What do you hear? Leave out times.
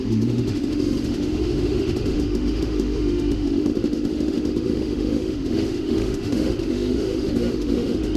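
2016 KTM 200 XC-W single-cylinder two-stroke dirt bike engine running under way through its FMF Turbine Core silencer, revs wavering up and down slightly with the throttle.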